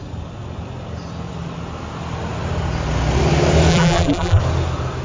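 A motor vehicle passing by, growing louder to a peak about four seconds in, then fading.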